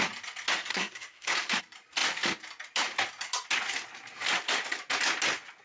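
A plastic robot dog's geared, brushless-motor-driven legs stepping in a steady rhythm: pairs of sharp clacks from the gearboxes and feet, roughly every three quarters of a second. A longer spell of clatter about three seconds in, as the robot topples onto its side.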